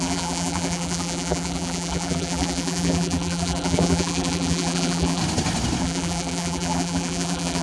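Fiat tractor's diesel engine running steadily under load while it pulls a PTO-driven wheat reaper, with the reaper's cutter bar running. A few brief knocks sound about one and a half seconds in and again about four seconds in.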